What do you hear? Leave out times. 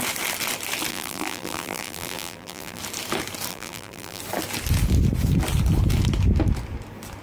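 Yellow plastic poly mailer bag crinkling and crackling as it is handled and opened by hand.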